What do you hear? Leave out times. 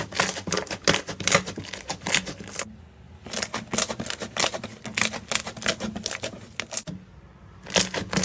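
Hands squeezing, pressing and kneading slime.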